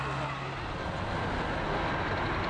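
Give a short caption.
Boeing 737-800's twin CFM56-7B turbofans at takeoff thrust during the takeoff roll, a loud, steady jet engine noise.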